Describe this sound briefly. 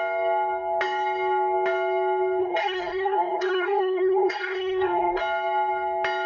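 Bronze church bells swung by hand with a rope, the clapper striking over and over.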